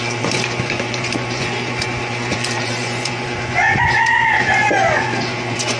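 A rooster crowing once, about three and a half seconds in: a single rising-then-falling call lasting about a second and a half.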